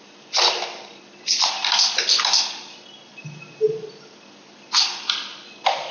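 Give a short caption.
Computer mouse clicks and scroll-wheel ticks in short irregular clusters, over a faint steady computer hum.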